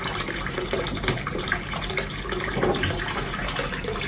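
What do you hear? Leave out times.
Water running from a wall pipe into a filled inflatable pool, a steady splashing pour, with small scattered splashes as a baby monkey paddles through the water.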